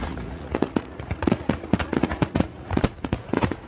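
Fireworks going off: a rapid, irregular string of sharp bangs and crackles, several a second.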